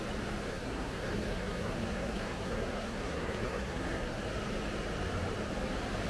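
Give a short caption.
Steady background noise of a large public space: an even hiss with a faint low hum and no distinct events.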